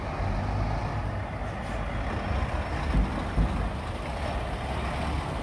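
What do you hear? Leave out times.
Scania eight-wheel tipper truck's diesel engine running and its tyres rolling as it drives slowly past close by, a steady low rumble.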